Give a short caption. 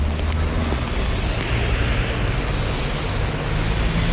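Street traffic on a wet road: cars swishing past with tyre hiss, over a steady low rumble.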